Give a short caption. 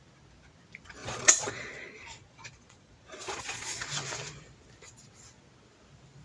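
Rustling and handling noises as items are set down and taken from a box.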